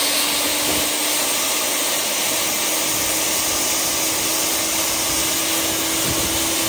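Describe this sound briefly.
Boeing 747-8 turbofan engine running on the ground during an operational check after an engine change.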